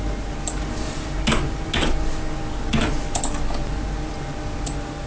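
Computer mouse and keyboard clicks: a scattering of separate clicks over a faint steady hum.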